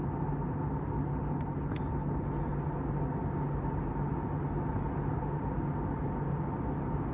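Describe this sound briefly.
Airbus A320neo cabin noise in flight, heard from a window seat beside the engine: a steady roar of engine and airflow with a constant low hum and a higher steady whine running through it.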